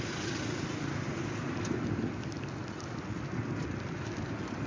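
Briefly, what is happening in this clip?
Steady rushing road noise from a bicycle riding along a city street.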